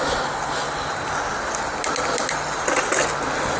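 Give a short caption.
Mountain bike ridden up singletrack.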